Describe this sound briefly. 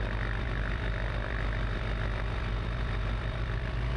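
Tecnam P92 ultralight's piston engine running steadily, heard from the cockpit.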